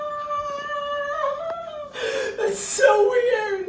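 A person's voice in a small room making a high, drawn-out whimpering note for about two seconds, then wavering, breathy vocal sounds without words.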